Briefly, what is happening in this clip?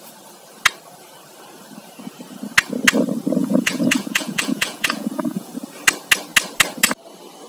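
Wooden knife handle knocked butt-down against a concrete floor to drive it onto the glued tang: one sharp knock.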